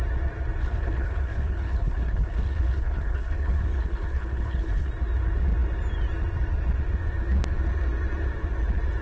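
Loud, steady low rumble with a faint steady hum above it, picked up by an outdoor nest-camera microphone. A single sharp click comes about three quarters of the way through.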